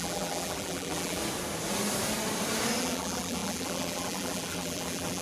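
Hubsan H501M quadcopter's four propellers buzzing steadily as it hovers and descends, swelling slightly about one and a half seconds in.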